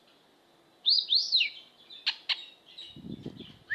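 Pet budgerigar whistling and chirping: two loud arched whistle notes about a second in, then a pair of short clicks, and a rising whistle near the end.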